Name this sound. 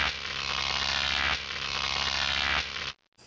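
horn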